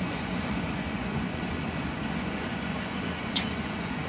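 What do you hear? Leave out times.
Freight cars of a mixed manifest train rolling past: a steady low rolling noise of steel wheels on rail.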